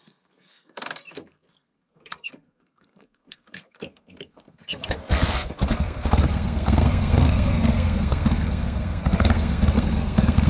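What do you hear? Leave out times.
A few scattered clicks and knocks.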